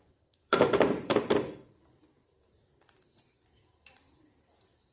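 A short clatter of eggshell and a small ceramic bowl, about a second long, as eggs are cracked and their yolks separated over the bowl, followed by a few faint clicks.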